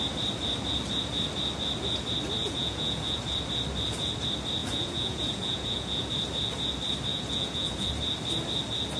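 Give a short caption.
Singing insects on a summer night.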